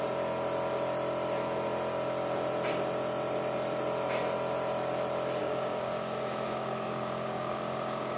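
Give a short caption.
Air compressor running steadily while a paint spray gun hisses in spurts.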